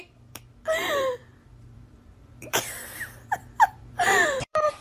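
Two cats sparring with their paws and giving short, falling cries with a breathy hiss in them: one about a second in, then a cluster of four or five more near the end.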